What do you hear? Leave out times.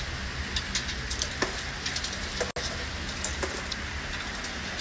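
Scattered light metallic clinks and taps from a hand working a stainless-steel electric votive candle stand.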